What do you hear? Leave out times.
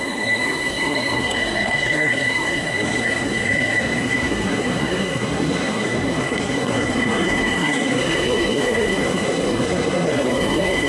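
A 12-car Southern class 377 Electrostar electric train accelerating away from the platform. Its electric traction whine rises steadily in pitch over the rumble of the wheels on the rails, and the sound grows louder as the coaches pass.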